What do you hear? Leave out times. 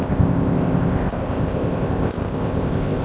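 Kawasaki Ninja 650's parallel-twin engine running under way.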